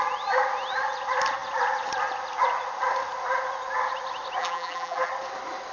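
Russian hounds baying on a hare's trail in full chase: a steady run of ringing bays, about two a second.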